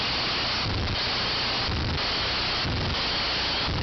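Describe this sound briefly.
Steady hiss and low hum of recording noise.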